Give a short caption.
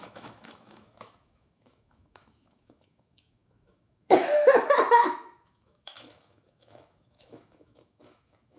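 Crunching and chewing of Doritos tortilla chips in the mouth: scattered faint crunches.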